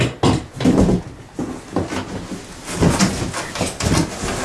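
Cardboard boxes and packaging being handled and shifted: irregular rustling, scraping and light knocks.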